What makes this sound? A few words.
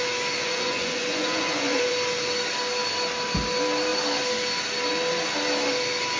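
vacuum cleaner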